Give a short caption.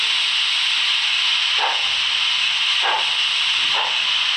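H0 model train running along the layout, heard from on board.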